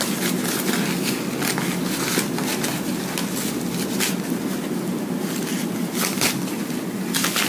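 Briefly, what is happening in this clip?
Disposable diaper crinkling and rustling as it is handled, with a scattering of sharp clicks and taps over a steady low background hum.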